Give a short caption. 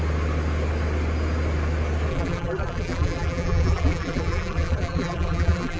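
Handheld electric die grinder with a small grinding wheel, grinding the carbide buttons of a borewell drill bit to sharpen them: a steady, harsh grinding hiss with a faint high whine, over a loud, constant low engine drone.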